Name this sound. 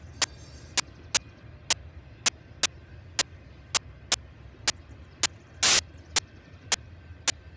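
crossing bell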